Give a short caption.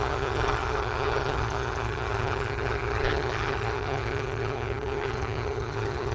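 A machine running steadily, with a constant hum over a low rumble.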